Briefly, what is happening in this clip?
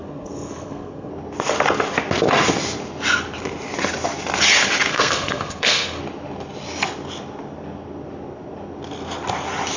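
Pages of a paperback book being turned and handled, paper rustling and crinkling in several short bursts with quiet gaps between.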